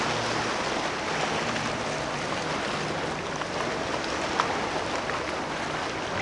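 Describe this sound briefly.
Steady wash of waves and wind, swelling and easing a couple of times.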